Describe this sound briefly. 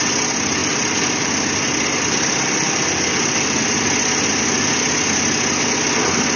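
Multi-head Richpeace computerized embroidery machine running, its needle heads stitching at speed with a steady mechanical whir.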